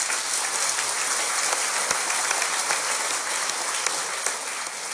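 Audience applauding: a dense, steady clatter of many hands clapping that begins to die away near the end.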